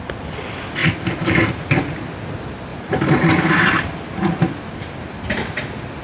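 Die-cast toy car's small wheels rolling and scraping on a wooden tabletop as a hand pushes and turns it, in a few short, faint bursts, with a sharp click near the end.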